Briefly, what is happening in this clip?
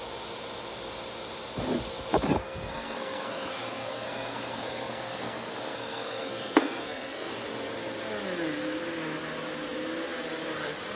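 Upright vacuum cleaner running over an entrance mat, with a steady high-pitched whine over the motor.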